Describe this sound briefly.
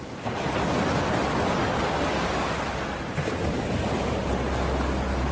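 Sea waves washing ashore, the surf noise swelling and easing in long surges.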